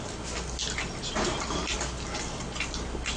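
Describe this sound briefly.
Eating sounds at the table: a few short, scattered wet clicks and smacks of chewing and chopsticks in the food, over a low steady background hum.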